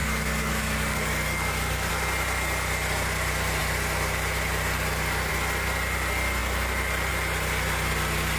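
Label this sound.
generator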